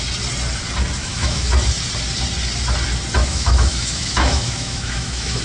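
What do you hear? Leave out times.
Pork chops sizzling steadily in butter in a frying pan.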